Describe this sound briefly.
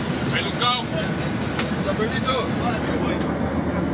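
Steady drone of an airliner cabin, the jet engine and air noise filling the cabin.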